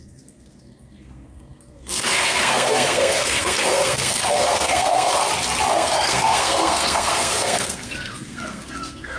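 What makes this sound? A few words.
rat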